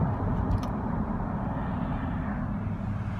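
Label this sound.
vehicle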